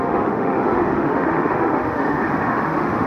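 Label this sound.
helicopter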